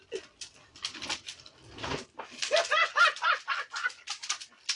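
Wood fire crackling and popping under a stack of wooden beehive boxes being charred, with sharp snaps throughout. About two and a half seconds in, a louder run of pitched, voice-like calls sounds over it for a second or so.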